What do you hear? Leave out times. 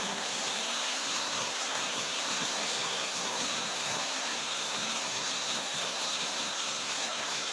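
A fast stream of rainwater rushing and splashing through a bamboo-framed fishing net.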